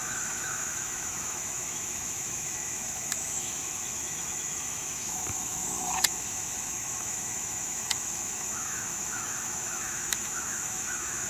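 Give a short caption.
Summer woodland ambience: a steady high-pitched insect drone.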